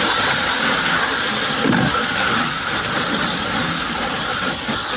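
Water spraying steadily from a garden hose's pistol-grip nozzle onto a skinned chicken carcass and a plastic folding table, a continuous hiss. A brief thump about two seconds in.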